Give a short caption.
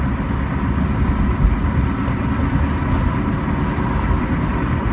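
Steady road noise heard from inside a moving car: tyres on pavement and the engine running at an even cruising speed.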